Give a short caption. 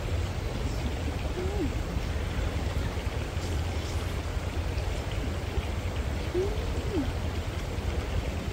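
Steady rushing outdoor background noise with a low rumble, level throughout.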